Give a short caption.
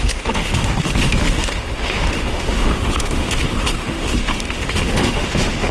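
Mountain bike ridden down a rough, rocky technical trail: tyres rolling over dirt and rock under a constant clatter of knocks and rattles from the bike.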